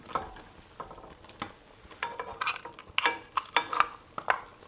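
Chopsticks and crab shell pieces knocking and clinking against a wok of ramen broth as ingredients are added and moved about. A scattered series of sharp clacks, busiest in the second half.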